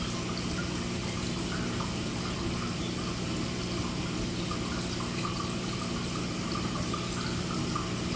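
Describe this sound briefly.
Reef aquarium's water circulation: water running and trickling steadily, with a steady electrical hum from the pumps.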